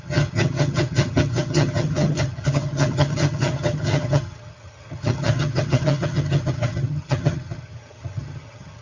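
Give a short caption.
Carrot being grated on the coarse side of a stainless steel box grater held upright on a plate.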